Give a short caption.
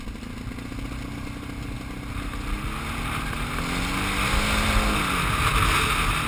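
Quad ATV engine running as it is ridden, its revs rising and falling several times as the rider accelerates and eases off.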